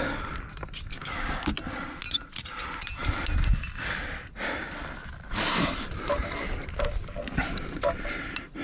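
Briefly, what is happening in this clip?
Metal climbing gear clinking and knocking in irregular clusters.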